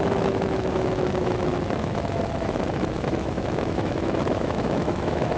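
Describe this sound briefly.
Sport motorcycle engine running hard on a race track, heard from an onboard camera over a rush of wind noise.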